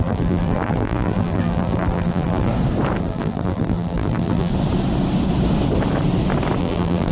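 Wind buffeting the microphone in irregular gusts on the open deck of a car ferry under way, over a steady low rumble.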